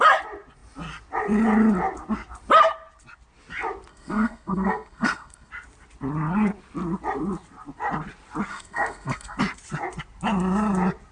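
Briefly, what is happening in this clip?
A beagle and a black dog play-fighting, with long grumbling play growls and many short yaps.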